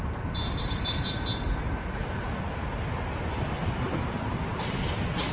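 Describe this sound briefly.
New York City Subway train running on a bridge track: a steady, loud rumble of wheels and cars.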